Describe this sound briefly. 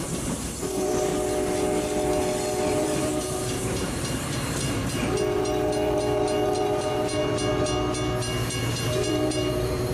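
EMD F40PH locomotive air horn sounding long blasts for the crossing while the crossing's mechanical bells ring.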